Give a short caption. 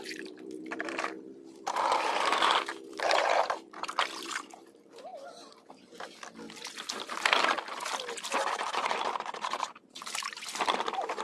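Water splashing and sloshing as plastic toy dump trucks are rubbed and moved through shallow water, with scrapes and knocks of the hollow plastic bodies.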